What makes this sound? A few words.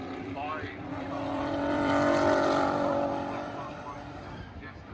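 race car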